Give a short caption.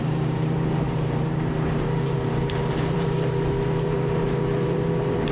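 A 50 hp Mercury outboard running flat out under way with a steady, even drone.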